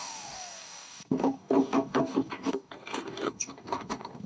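Angle grinder with a flap sanding disc spinning down after being switched off, its whine falling in pitch over about a second. Then steel pipe clamps being slid and tightened against a glued-up wooden panel: a quick run of sharp clicks and knocks.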